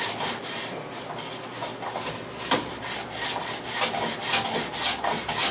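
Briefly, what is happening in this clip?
A whole potato pushed back and forth over the blade of a plastic mandoline slicer, a steady run of rasping strokes. These are the first strokes, as the potato's cut face gets wet enough to glide.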